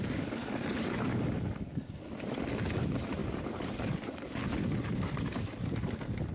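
Mountain bike riding down a rough, stony dirt trail: tyres crunching over stones and ruts, with a constant rattle and clatter of the bike over the bumps.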